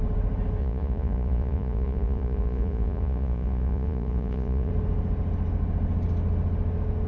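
A boat's engine running steadily under way, heard from inside the cabin as a low, even drone with a steady hum held above it.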